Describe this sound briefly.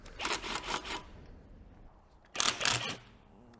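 Cordless power tool run in about seven short bursts, undoing the nuts and bolts around an engine-to-gearbox bellhousing.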